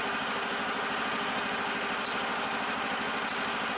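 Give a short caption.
Small air-cooled recoil-start petrol engine of a homemade garden tractor, just started, running steadily at idle.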